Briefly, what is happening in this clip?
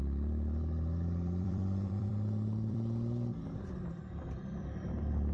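Diesel pickup engine heard through a tall bed-mounted exhaust stack, pulling hard under way.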